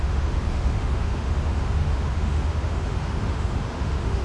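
Steady low outdoor rumble with an even background hiss, unchanging throughout, with a few faint high chirps over it.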